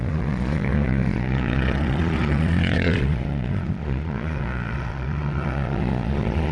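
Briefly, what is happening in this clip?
Motocross dirt bike engines revving hard as the riders accelerate and shift, the pitch repeatedly climbing and dropping.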